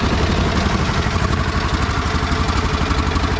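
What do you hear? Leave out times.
DT-14 tractor's single-cylinder diesel engine idling, a steady pulsing beat.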